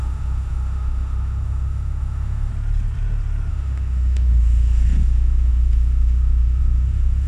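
Peugeot 306's 1.6 8-valve engine running as the car drives over grass, a steady low rumble that grows louder about four and a half seconds in.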